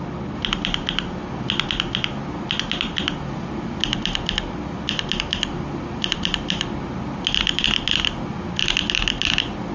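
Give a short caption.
Typing on a Neo65 65% mechanical keyboard fitted with hand-lubed Bsun Aniya switches on a carbon fibre plate, mid foam in the case and GMK Grand Prix keycaps.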